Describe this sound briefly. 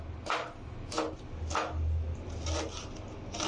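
Knife chopping green chillies on a wooden chopping board.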